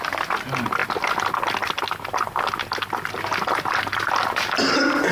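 HHO gas from a home-made electrolysis generator bubbling through water in a plastic bottle bubbler: a dense, irregular fizzing and bubbling, louder for a moment near the end.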